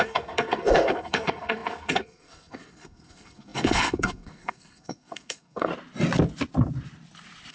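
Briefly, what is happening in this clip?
Metal drill press parts being handled and fitted at the bench: a string of separate clinks, knocks and rubs.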